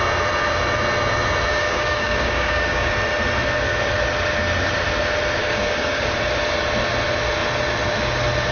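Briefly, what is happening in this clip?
Creality Ender 3 V2 3D printer running mid-print: a steady fan noise with several faint steady tones and a low hum.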